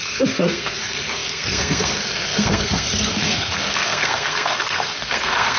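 Kitchen tap running steadily into a steel bowl of leafy greens in a sink, with hands swishing and rubbing the wet leaves under the stream.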